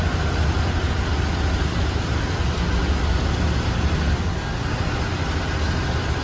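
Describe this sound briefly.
Diesel engine and road noise of an AC sleeper coach, heard from inside the bus while it cruises along the highway: a steady deep rumble with a faint whine above it.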